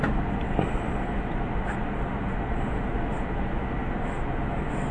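Pencil drawing on paper: faint scratching of the lead over a steady background hiss, with a few light ticks.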